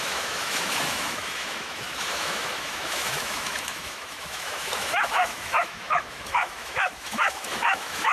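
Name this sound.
dog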